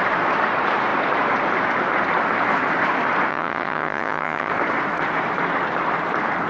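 Audience applauding, many hands clapping steadily, easing slightly near the end.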